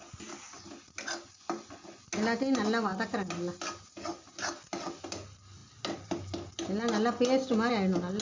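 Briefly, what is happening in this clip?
A metal spatula stirring and scraping thick onion-tomato masala around a steel kadai, with the masala sizzling as it fries.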